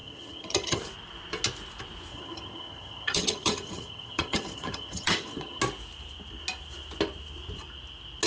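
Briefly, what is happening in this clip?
Steel lug wrench turning and tightening lug nuts on a steel wheel: scattered metallic clinks and taps, a dozen or so spread irregularly.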